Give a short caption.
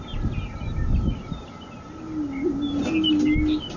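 Greater prairie chickens booming on a lek.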